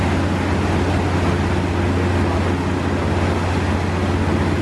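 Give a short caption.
The Lake Express high-speed catamaran ferry's diesel engines running with a steady low drone, mixed with the rush of water churned up at the stern as it prepares to pull away from the dock.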